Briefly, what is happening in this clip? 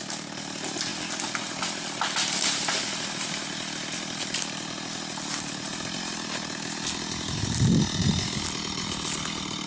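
Stihl MS 250 two-stroke chainsaw revved up and down over and over in short surges.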